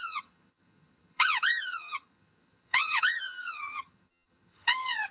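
A series of four high-pitched squeals, about one and a half seconds apart, each sliding up and then down in pitch; the middle two come as quick double squeals.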